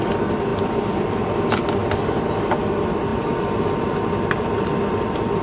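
A steady whir with a faint high tone, and a handful of small, sharp clicks and taps at irregular times, as of plastic food containers, lids and stickers being handled.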